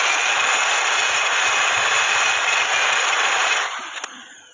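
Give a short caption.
Power tool spinning a wire end brush against a stick weld bead on steel square tube, a steady loud scrubbing that cleans slag and spatter off the weld.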